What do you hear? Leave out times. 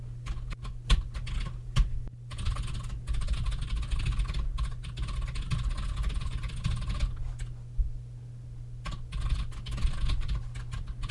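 Typing on a computer keyboard: a steady run of keystroke clicks.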